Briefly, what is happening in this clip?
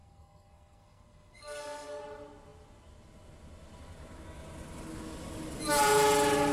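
Air horn of a CC206 diesel-electric locomotive.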